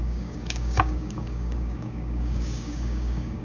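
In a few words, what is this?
booster pack wrapper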